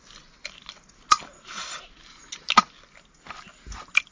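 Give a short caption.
Close-up eating sounds of a meal of rice and pork curry: chewing and biting, with many irregular small clicks and crackles.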